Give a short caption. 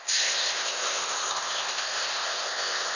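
Onions and spice masala frying hard in hot oil in a kadai.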